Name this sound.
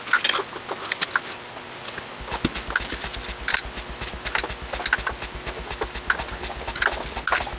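scroll saw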